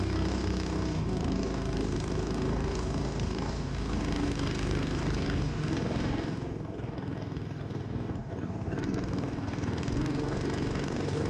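Mud Skipper 7.5 hp surface-drive mud motor, a small Hemi engine, running steadily as it pushes a jon boat along, with water and wind noise from the hull; the sound dips briefly about halfway through.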